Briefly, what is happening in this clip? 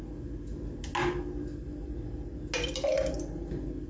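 Metal spoon scooping thick tomato sauce and knocking against a glass jar's mouth and a plastic bowl while the jar is filled.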